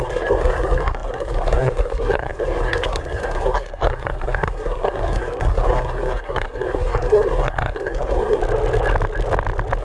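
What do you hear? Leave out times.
Mountain bike riding on a dirt trail, heard through a GoPro housing mounted on the front fork: a steady, muffled rumble of the knobby front tyre rolling over dirt, with many small knocks and rattles from bumps.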